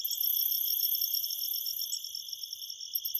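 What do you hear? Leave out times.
Several crickets trilling at once in overlapping high-pitched bands.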